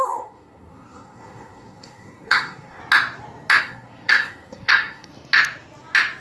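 African grey parrot gives a short whistle that rises and falls. About two and a half seconds in, a steady run of nine sharp pings begins, evenly spaced a little over half a second apart, each with a short fading ring.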